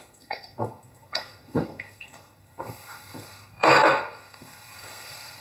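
Glass oil cruet over a glass baking dish: a series of light taps and drips while oil is poured, then one loud glass clink just before four seconds in as the bottle is set down, ringing briefly.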